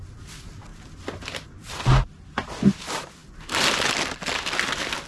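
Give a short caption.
Plastic snack bags and food packaging crinkling and rustling as they are picked up and sorted, on and off.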